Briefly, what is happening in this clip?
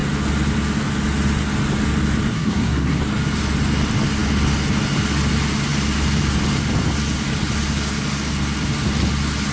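Boat engine running steadily under way.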